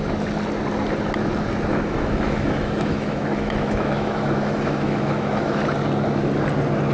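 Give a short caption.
Wind noise on the microphone over open water.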